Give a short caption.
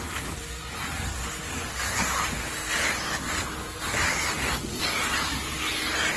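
Car wash vacuum hose sucking crumbs and debris off a car's floor carpet. It is a steady rushing hiss over a low hum, getting louder and softer unevenly as the nozzle moves over the carpet.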